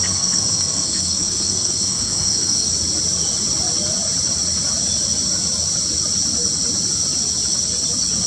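Steady, high-pitched drone of an insect chorus, unbroken throughout. A couple of faint short chirps come near the end.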